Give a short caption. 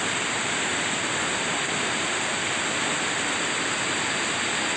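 Shallow rocky river running fast over boulders in small rapids, the white water rushing and splashing in a steady, dense wash of noise.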